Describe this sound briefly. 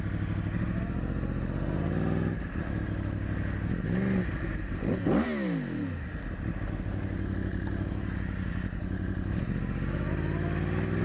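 2009 Yamaha R1's crossplane inline-four engine: a few clicks.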